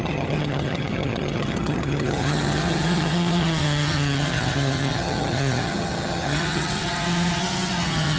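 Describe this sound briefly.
Top-handle chainsaw cutting through a dead pine trunk: at high revs, its pitch dips and recovers as the chain bogs in the cut.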